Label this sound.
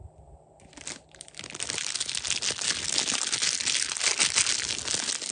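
plastic wrapper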